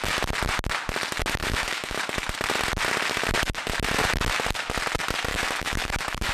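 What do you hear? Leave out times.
A strip of about seven thousand Black Cat firecrackers going off in a continuous, rapid crackle of pops.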